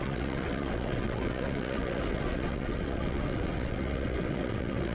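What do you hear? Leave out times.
Mine-car ride train running along its track with a steady, loud rumble.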